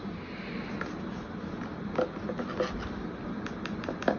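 Sneakers being handled in their cardboard box, with soft rustling of tissue paper and packaging. Several light clicks and taps come from about halfway through, the sharpest near the end.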